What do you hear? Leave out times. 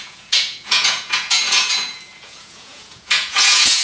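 Metal chain and fastener hardware on a training-rack pole clinking and rattling in irregular bursts as a flat strap fastener is undone and rethreaded, with a short metallic ring after the last clatter.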